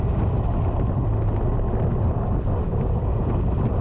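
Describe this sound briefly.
Steady wind rumble on the microphone of a camera riding on a moving mountain bike, with tyre and trail noise from riding a dirt path beneath it.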